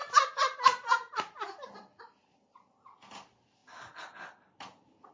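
Women laughing hard: a quick run of ha-ha-ha pulses for about two seconds that trails off into fainter, breathy giggles and gasps.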